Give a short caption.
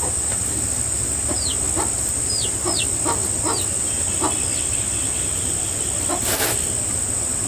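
Farmyard chickens clucking and giving short falling peeps now and then, over a steady high insect whine.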